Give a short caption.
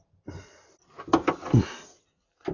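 Clicks, knocks and scraping of a key being forced and twisted in a stuck locking gas cap on a 1971 Chevy Vega, with a few short hisses among them.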